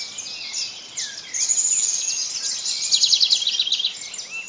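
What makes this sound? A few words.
birds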